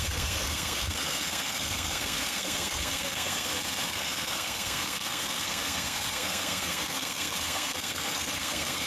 Sound effects > Natural elements and explosions
Fram a medium size stream in Hvalvik, Faroe Islands. Recorded with Samsung phone.
water, creek, Stream